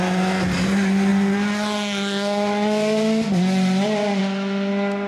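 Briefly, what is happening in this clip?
Rally car engines at high revs under full throttle: one car holds a steady high engine note with brief dips as it lifts and shifts.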